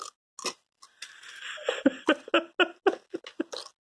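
A toddler biting and chewing raw bitter gourd. There are two short sounds in the first second, then a hiss with a quick run of short sounds, about four a second, through most of the rest.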